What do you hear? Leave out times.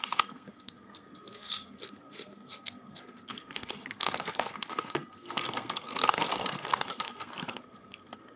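Crinkling of a plastic potato-chip bag being handled, mixed with potato chips crunched between the teeth. It comes in irregular clusters of sharp crackles.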